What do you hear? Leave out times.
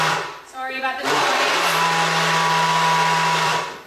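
Electric hand (immersion) blender whirring as it blends a thick tahini dressing in a tall glass jar.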